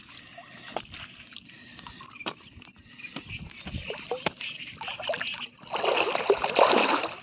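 Water splashing and slapping on a fine fishing net as small fish flap in the mesh and are picked out by hand, with many short splashes. About two-thirds of the way through it turns into a louder, continuous splashing and sloshing of water.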